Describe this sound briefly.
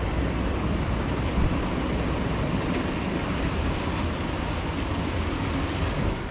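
Christ Cadis C17 rollover car wash in its brush wash stage: rotating wash brushes and water spray working over the car, a steady rushing noise whose texture shifts as the brushes move.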